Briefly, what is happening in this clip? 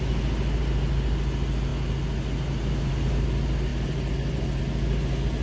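Helicopter in steady flight, heard from on board: a constant, unchanging drone of rotor and engine.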